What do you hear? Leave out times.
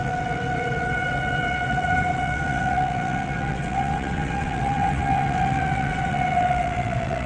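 Outdoor tornado warning sirens sounding a steady wail, more than one siren at different pitches.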